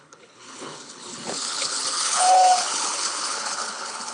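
Toy train set running on its track: the motor and wheels rattle and clatter, getting louder as the train comes past. About two seconds in it gives one short two-note whistle.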